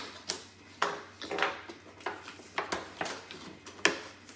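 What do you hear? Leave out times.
Cardboard box being opened and its clear plastic packaging insert pulled out and handled: irregular crinkling, rustling and sharp clicks.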